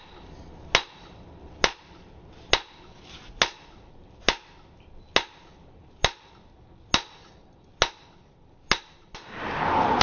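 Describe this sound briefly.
Hand hammer striking a hot leaf-spring steel cleaver blank on a steel post anvil.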